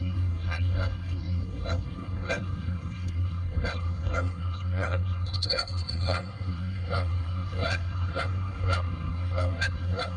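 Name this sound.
goose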